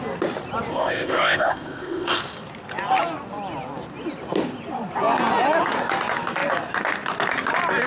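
Sharp cracks of a baseball in play: three single knocks about two seconds apart, then voices shouting over a fast run of clicks in the last few seconds.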